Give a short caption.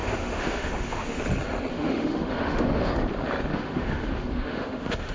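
Mountain bike riding down a dirt trail: a steady rush of tyres on dirt and rushing air.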